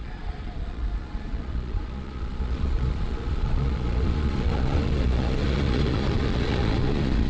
Fuzhou Station, Banqiao Dist. - In the station platform
Train travel through
Binaural recordings
Sony PCM D50 + Soundman OKM II